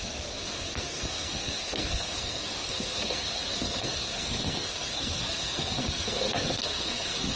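Footsteps of a person walking, sharp steps about once a second, over the steady rush of a shallow stream.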